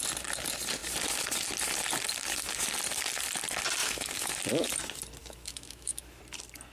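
Thin clear plastic zip-lock bag crinkling as it is opened and handled for about five seconds, with small hard plastic toy parts clicking against each other inside. After that it drops much quieter, with only a few faint clicks as the loose parts are handled.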